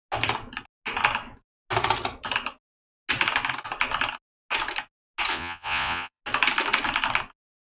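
Typing on a computer keyboard: about eight quick runs of keystrokes, each under a second long, with short silent gaps between them.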